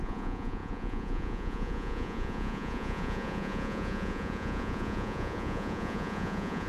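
Dynapac CC522 tandem asphalt roller's diesel engine running steadily with a low, even hum.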